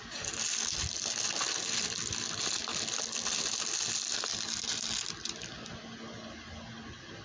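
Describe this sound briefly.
Small gold-tone oxidised metal charms clinking against each other as a hand rummages through a compartment of loose charms in a plastic organiser box.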